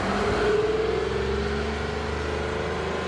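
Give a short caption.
Marlin airport fire tender's 18-litre Detroit Diesel V12 running steadily while water hisses out of its roof-mounted monitor.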